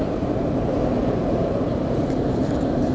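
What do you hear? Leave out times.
Norwegian Pearl cruise ship under way.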